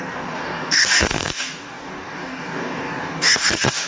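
MIG welder laying two short tack welds on a steel round-bar ring, each a crackling, sputtering arc burst of about half a second, the second some two and a half seconds after the first.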